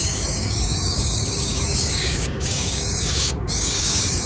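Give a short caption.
Aerosol can of tire and rim conditioner spraying onto a truck tire and wheel in a long, steady hiss.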